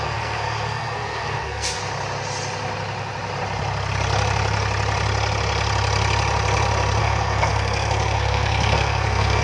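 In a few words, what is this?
tractor engine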